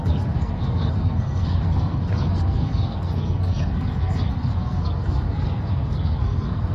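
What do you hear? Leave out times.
Many small birds chirping over a steady low rumble.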